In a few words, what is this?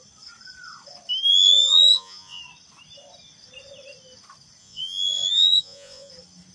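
magpie-robin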